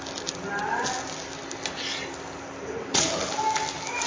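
Spatula scraping and tapping on a flat pan as an omelette is turned, with one sharp clack about three seconds in. A faint steady hum runs underneath.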